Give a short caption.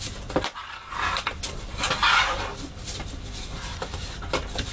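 Kraft cardstock being folded and creased by hand on a scoring board, with a plastic bone folder rubbed along the gusset folds: papery rustling, scraping strokes and light taps of card on the board.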